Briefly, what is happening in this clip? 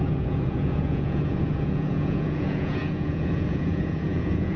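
Mitsubishi Fuso Fighter truck's turbo diesel engine heard from inside the cab, pulling under load with a thin whine that rises slowly as the truck gathers speed.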